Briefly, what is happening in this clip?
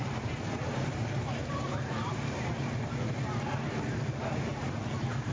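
Classic cars driving slowly past one after another, their engines giving a steady low sound, under the chatter of a crowd of onlookers.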